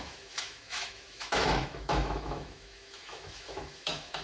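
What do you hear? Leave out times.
Frying pan and metal tongs knocking against each other and the gas hob's grate as fettuccine is tossed and worked in the pan. A few sharp clanks.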